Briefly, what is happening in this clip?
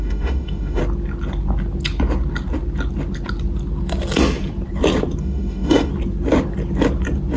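Close-miked chewing of a crisp green guava: a steady run of crunchy, wet chewing clicks.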